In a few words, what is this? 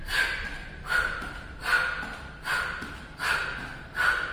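breathing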